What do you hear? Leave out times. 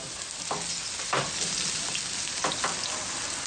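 Seafood pajeon batter sizzling in hot oil in a non-stick frying pan.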